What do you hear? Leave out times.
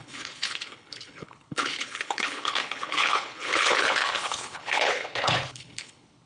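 Plastic supplement bottles being opened and handled: crinkling and rustling plastic in several bursts.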